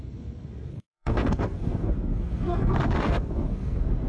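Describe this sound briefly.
Blast of the Beirut port explosion reaching a phone microphone.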